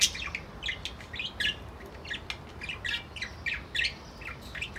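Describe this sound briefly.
A mixed flock of budgerigars and zebra finches chattering and chirping, with many short, sharp calls overlapping in a continuous stream.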